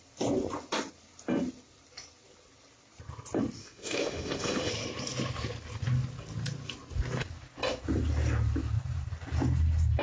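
Wooden spoon knocking and scraping against an aluminium pot of frying masala, then, about three and a half seconds in, sliced ridge gourd tumbling from a plate into the pot with a rustling patter. Toward the end, the spoon clatters as it stirs the gourd slices into the masala.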